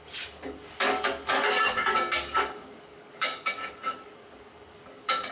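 Metal clanks and rattles from the bandsaw's steel guard and guide fittings being handled, each knock ringing briefly. There is a quick run of knocks about a second in, a single clank near the middle, and another near the end.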